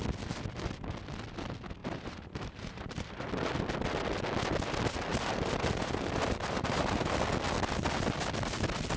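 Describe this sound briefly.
Wind rushing over a helmet-mounted camera's microphone on a moving motorcycle, with road and engine noise underneath.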